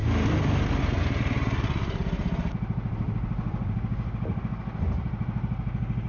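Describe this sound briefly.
Portable band sawmill's engine and blade.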